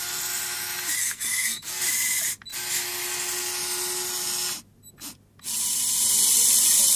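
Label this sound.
toy car motor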